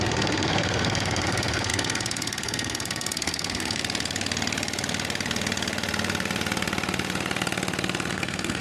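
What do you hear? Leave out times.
Motorboat engine idling steadily with a fast, even run of firing pulses.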